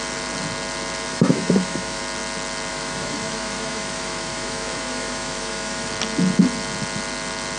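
Steady electrical buzz with many even overtones, like mains hum through a sound system, with a single short knock about a second in and a faint brief sound near the end.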